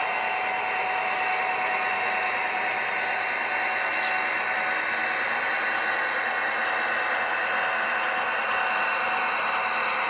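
HO scale model freight train rolling past on its track: a steady whirring rush of wheels on rail and running gear, with a faint steady whine.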